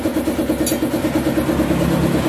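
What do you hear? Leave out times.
An engine idling steadily, with a fast, even pulse, and several sharp metallic clinks of hand tools on engine parts scattered through it.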